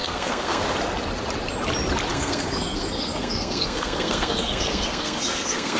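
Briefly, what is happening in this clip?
Bird calls in runs of short, high, falling chirps over a steady hiss of wind and water, with a few sudden splashes as an osprey plunges into the water.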